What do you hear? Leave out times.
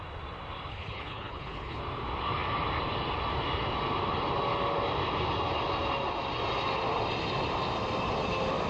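Jet engines of a Boeing 777 on final approach with gear down.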